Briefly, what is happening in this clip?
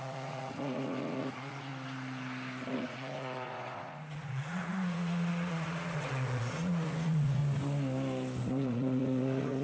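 Rally car engine driven hard on a stage, its pitch repeatedly climbing under acceleration and dropping at each gear change or lift. It fades and swells as the car passes, with abrupt cuts between passes.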